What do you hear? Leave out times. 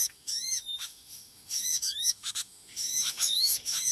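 Many small songbirds chirping and twittering over one another in a dense, loud chorus.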